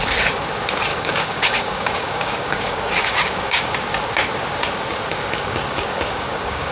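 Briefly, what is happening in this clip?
Hand-held kitchen strainer being shaken and tapped to sift baking soda into the batter bowl.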